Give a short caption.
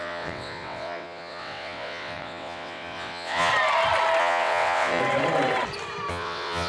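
Gym sound of a basketball game: ball dribbling and sneakers squeaking on the hardwood under spectators' voices and shouts.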